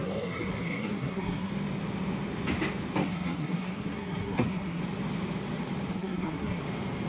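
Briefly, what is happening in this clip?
TTC streetcar heard from inside the car: a steady hum and rumble, with a few sharp knocks.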